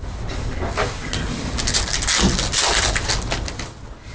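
Baseball trading cards rustling and sliding against each other in the hands as they are sorted, a short run of scraping rustles from about two to three seconds in.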